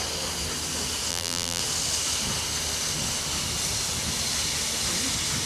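Steam locomotive letting off steam: a steady hiss with a low hum underneath.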